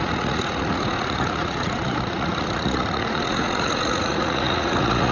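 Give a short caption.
Farm tractor's diesel engine running steadily as it drags a levelling blade through flooded paddy mud.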